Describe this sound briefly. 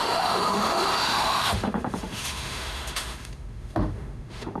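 A hand plane with a freshly sharpened blade shaving a pine board along the grain, cutting thin shavings.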